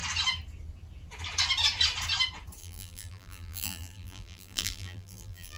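Cockatiels feeding at a bowl of pumpkin pulp and seeds, their beaks picking and crunching into it. The sound comes as two scratchy, crackling bursts of about a second each near the start, then a few scattered clicks.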